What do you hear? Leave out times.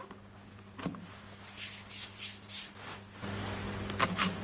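Metal cup of a Casagrande liquid limit device being wiped with a tissue: a few sharp metallic clinks as the cup knocks on its mounting.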